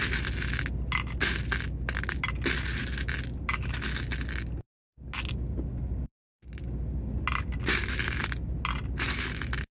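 8 mm rose quartz stone beads clattering and clicking in a glass bowl and a small clear container as handfuls are scooped and dropped, in busy bursts. The sound cuts off abruptly twice, about four and a half seconds in and again about six and a half seconds in.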